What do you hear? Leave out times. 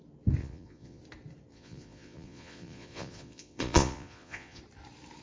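A large kitchen knife cutting up a raw whole chicken on a plastic cutting board: several sharp knocks as the blade hits the board.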